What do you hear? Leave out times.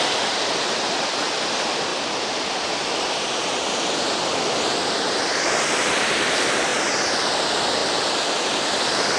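Black Sea surf breaking on a sand and shell beach after a storm.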